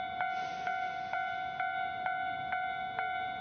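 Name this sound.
level crossing bell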